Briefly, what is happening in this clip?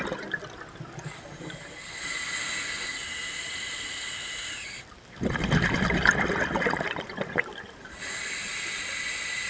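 Scuba diver breathing through a regulator in a steady rhythm.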